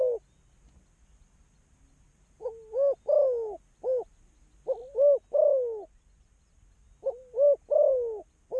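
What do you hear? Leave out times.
Spotted dove cooing.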